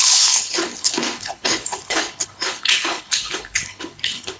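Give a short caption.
Close-miked chewing and lip-smacking of handfuls of rice and chicken curry.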